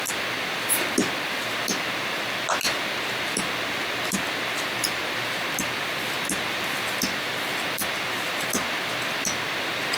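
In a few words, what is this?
trading cards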